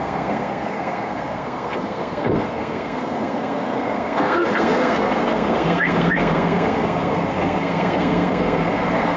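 Street traffic: cars driving past on a city road, a steady rush that grows louder about halfway through. A single sharp knock comes a little under two and a half seconds in, and two short high chirps come about two-thirds of the way through.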